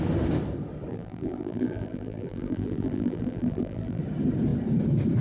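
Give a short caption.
A moving passenger train heard from inside the coach: its wheels rumble steadily on the rails.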